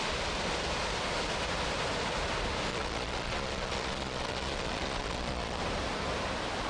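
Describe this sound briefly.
Steady rush of Baltic Sea surf breaking on the shore, mixed with wind.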